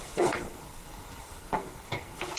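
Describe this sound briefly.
Scattered light clicks and taps of hands handling wiring and connectors inside a torpedo heater's metal housing.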